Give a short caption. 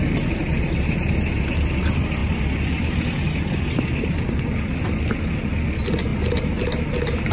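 A fully involved Range Rover burning: the fire crackles and pops.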